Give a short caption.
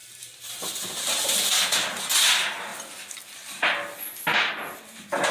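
Crunching and rustling of plastic rubbish and debris: a few sharp clicks first.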